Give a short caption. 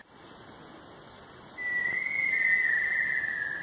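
A tinamou's call.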